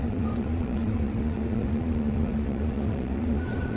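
A steady low mechanical hum with one strong pitch runs throughout and is the loudest sound. Faint sharp clicks of someone chewing a bite of a sub sandwich sit over it, and a brief high beep sounds near the end.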